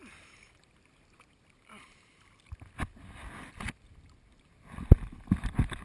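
Pool water splashing and sloshing close to a camera held at the water surface: quiet at first, then louder splashes from about three seconds in, with a few sharp knocks, the loudest just after five seconds.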